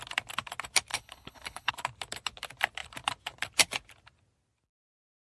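Computer keyboard typing: a quick, uneven run of keystrokes for about four seconds with a brief pause near the middle, as a password is entered.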